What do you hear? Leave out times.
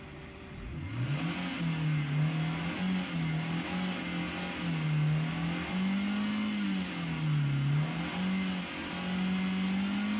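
Maruti Suzuki Eeco's four-cylinder engine idling.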